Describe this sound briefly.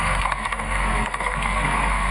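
Riding lawn mower's engine running steadily, heard close up from the front of the mower.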